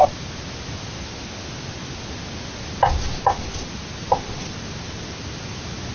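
A few faint light taps and clicks from a soldering iron and a small power connector being handled on a workbench. There are two near the start and three more spaced out from about three to four and a half seconds in, with quiet between.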